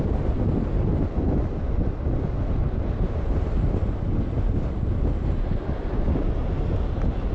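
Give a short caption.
Wind rushing over the microphone of an e-bike rider moving off-road. Under it is a steady low rumble and frequent small knocks and rattles from the bike rolling over rough trail.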